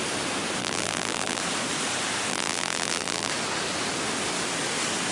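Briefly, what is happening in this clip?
Ocean surf with wind on the microphone: a loud, steady rush of noise.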